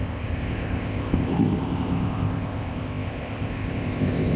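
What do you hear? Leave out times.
Road traffic going by.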